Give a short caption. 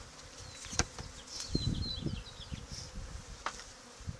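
Honeybees buzzing around an opened hive during its removal, a faint steady hum, with irregular low rumbles and a couple of sharp clicks.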